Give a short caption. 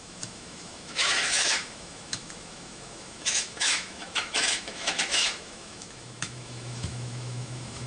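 A spoon scraping thick, creamy ingredients and dabbing them into a wooden bowl: a few short scrapes with light clicks between them.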